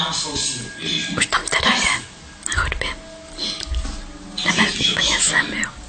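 A person whispering in several short phrases, with brief pauses between them.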